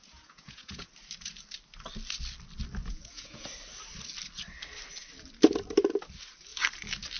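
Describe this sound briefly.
Boiled eggs being cracked and peeled by hand: shells crackling and crinkling, with scattered clicks and taps of shell against metal pots and a plastic bowl.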